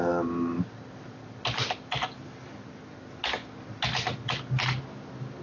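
Keystrokes on a computer keyboard: about ten sharp clicks in small quick clusters with pauses between, as a device path is typed.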